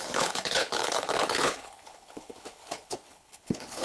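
Cardboard packaging being handled: box flaps scraping and rustling as a box is opened, loudest in the first half, then a few sharp taps and knocks as an inner box is lifted out.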